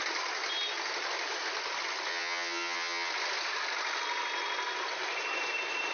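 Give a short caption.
Busy street traffic: vehicle engines of nearby trucks and auto-rickshaws idling and running with a loud rattling clatter.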